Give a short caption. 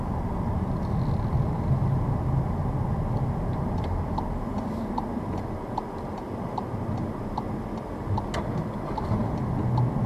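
Car cabin noise while driving on a snow- and slush-covered road: a steady low rumble of tyres and engine.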